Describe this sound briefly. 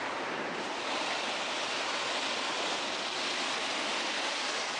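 Snowboard sliding and carving down groomed snow: the board's edge scraping and hissing on the snow, mixed with wind buffeting the microphone.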